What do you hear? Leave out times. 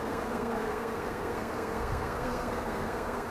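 Honey bees buzzing steadily around an opened hive, a steady hum. This is a weakened colony that the beekeeper is pretty sure has lost its queen.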